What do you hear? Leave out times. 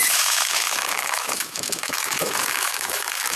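Old asphalt shingles being torn off a roof with roofing shovels and pry bars: scraping, crinkling and tearing with scattered knocks and clicks.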